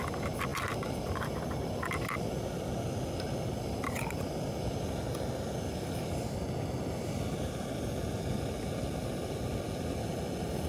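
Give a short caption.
Steady low rushing of a distant waterfall. Over it, a few sharp plastic clicks come from the parts of a portable espresso maker being handled and fitted together.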